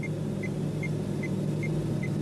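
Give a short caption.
Car engine idling steadily, heard from inside the vehicle's cab.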